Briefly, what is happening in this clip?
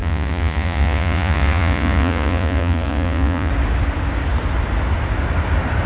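Jet airliner passing low on its landing approach.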